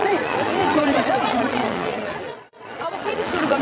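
Speech only: people talking in conversation, with crowd chatter behind. The sound drops out for a moment about two-thirds of the way through.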